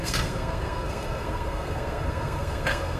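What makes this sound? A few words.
utensil handling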